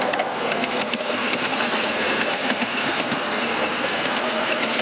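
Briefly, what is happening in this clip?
Ride-on miniature railway train rolling along its track: a steady, loud rattle and clatter of small wheels on the rails, picked up close to the wheels of the passenger car.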